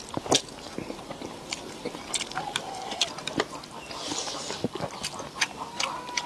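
A person chewing and biting into soft braised pig's trotter, wet smacking mouth sounds with many short sharp clicks scattered throughout.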